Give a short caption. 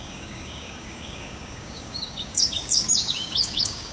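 Riverside background with wild birds calling.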